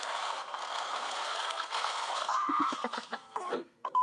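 Steady crinkling rustle of torn wrapping paper, then a few short voice sounds. Near the end comes a loud, steady, high beep.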